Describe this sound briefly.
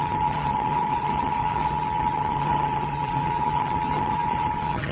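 Emergency Alert System tones for a Required Monthly Test: three short bursts of the warbling SAME data header.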